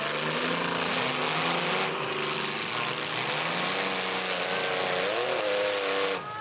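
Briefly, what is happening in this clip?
Several demolition derby car engines revving together, their pitches rising and falling over a dense wash of noise.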